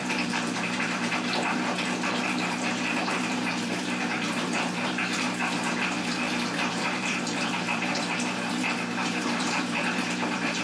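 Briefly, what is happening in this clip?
Steady rushing noise like running water, over a low, even hum.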